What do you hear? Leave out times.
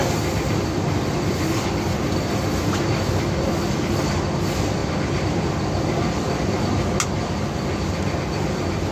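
Steady background rumble of vehicle traffic, with faint distant voices and a few light sharp clicks.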